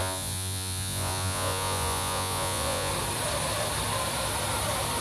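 Milltronics RH20 CNC vertical mill with its Z-axis servo drive jogging the head down, heard as a steady, even hiss-like machine noise that fills out slightly about half a second in.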